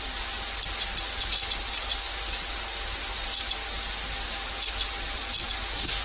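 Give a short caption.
Light, irregular clicking of a computer hard drive seeking under heavy disk activity while files are processed.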